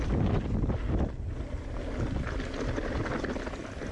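Wind buffeting the camera microphone on a fast mountain bike descent, mixed with the rumble and rattle of tyres over loose gravel and rock. It eases off near the end as the bike slows.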